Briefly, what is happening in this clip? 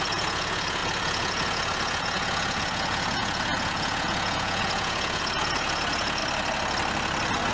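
International DT530 8.7-litre inline-six turbo diesel in a dump truck, idling steadily.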